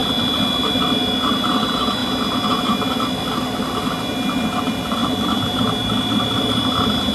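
Tray-loading iMac G3 running as it boots Mac OS 9: a steady hum with a constant thin high-pitched whine, and the irregular chatter of its hard drive working through the start-up.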